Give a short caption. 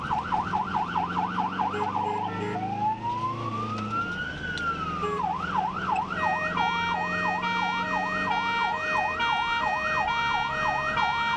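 Ambulance siren heard from inside the moving ambulance: a fast warbling pattern.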